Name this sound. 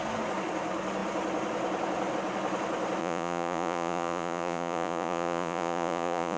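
boat engine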